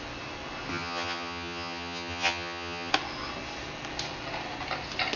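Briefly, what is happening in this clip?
Irregular plastic clicks and taps from a Sony DCR-TRV320 Digital8 camcorder being handled: its LCD panel is swung open and buttons are pressed.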